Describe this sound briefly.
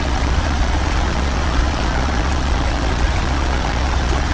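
Muddy, swollen river water rushing steadily over rocks, with a steady low drone underneath from a mini excavator's diesel engine running.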